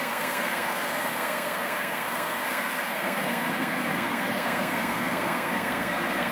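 Steady mechanical hum of a MultiPro water cooler running, its pump circulating coolant for a spot welder's gun.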